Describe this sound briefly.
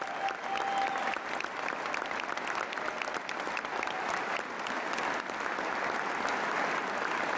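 A large audience applauding: a dense, steady clatter of many hands clapping.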